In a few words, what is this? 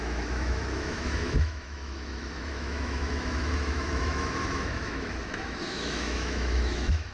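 go-kart engine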